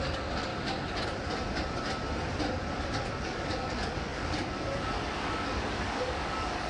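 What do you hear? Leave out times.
Container ship's engine room at sea: the main diesel engine and surrounding machinery running in a loud, steady din.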